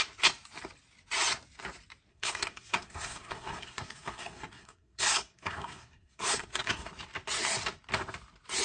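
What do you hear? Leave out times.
Folding knife's 154CM steel blade slicing through a sheet of paper in a paper-cutting sharpness test. About a dozen short, irregularly spaced hissing cuts, with the paper rustling between them.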